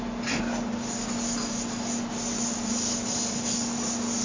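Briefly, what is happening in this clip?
A cloth rubbing over a bowling ball's surface in uneven strokes, wiping the freshly sanded ball down.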